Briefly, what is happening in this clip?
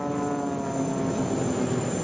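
Propeller-driven aerobatic planes flying in formation overhead, their piston engines droning steadily under a broad rushing noise.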